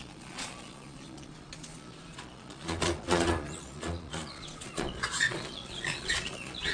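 Hands working packing tape off a new steel roll-cab toolbox, with a few knocks and scrapes against the cabinet, the loudest about halfway through. Many short high chirps with sliding pitch fill the second half.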